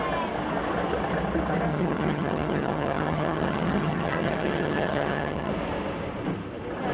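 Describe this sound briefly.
Diesel engine of a vintage Jelcz 'ogórek' city bus driving past close by and pulling away, running steadily.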